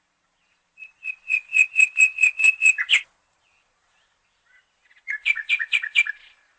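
A small bird chirping in two quick runs of sharp repeated notes: about ten evenly spaced chirps ending in a short upward flourish, then, after a pause of about two seconds, a shorter run of about six.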